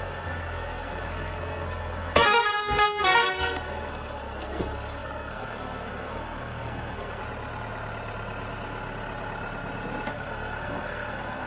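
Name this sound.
vehicle horn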